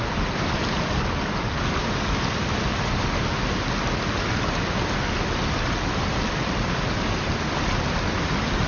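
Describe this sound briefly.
Shallow river rushing steadily over rocks and a small rapid, an even wash of water noise.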